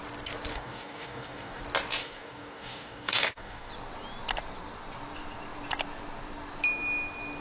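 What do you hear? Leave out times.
Small metal parts clicking and clinking as they are handled and set down, in scattered sharp taps with quiet between and a few louder knocks.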